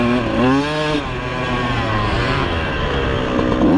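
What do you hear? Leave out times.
Kawasaki KX125's 125 cc single-cylinder two-stroke engine, loud and close, revving up hard and dropping back again and again as the rider shifts gears and rolls on and off the throttle.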